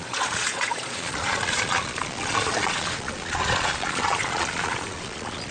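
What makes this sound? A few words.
wading water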